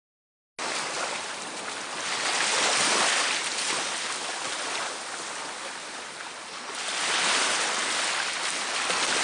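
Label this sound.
ocean waves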